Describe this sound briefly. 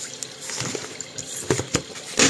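Tarot cards being handled and shuffled: soft papery swishes and small clicks of card stock.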